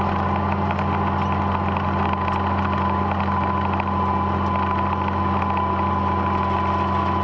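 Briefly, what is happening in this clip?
Old tractor engine running steadily as the tractor drives along, heard close up from its hood: a steady low drone with a thin high whine held at one pitch.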